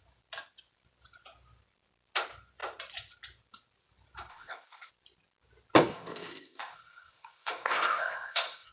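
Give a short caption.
Small plastic action-camera mount parts being handled and fitted together: scattered clicks, knocks and rustles.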